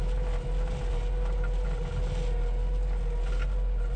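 Cat 259D compact track loader travelling, its diesel engine running steadily with a constant whine over a deep rumble.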